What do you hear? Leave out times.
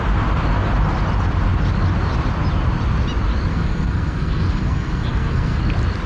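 Steady low rumble of distant city traffic, with a few faint bird chirps scattered through.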